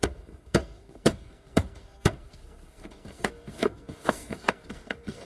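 Plastic interior trim panel of a 2017 Honda CR-V's cargo area being pressed back on, its push-in fasteners seated with five sharp knocks about half a second apart, followed by lighter clicks and rustling of the panel and weather stripping.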